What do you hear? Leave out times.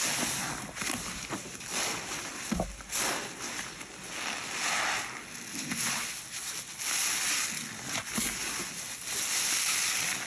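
Wet, foam-soaked cellulose sponges being squeezed and worked by rubber-gloved hands in a basin of white cleaning paste.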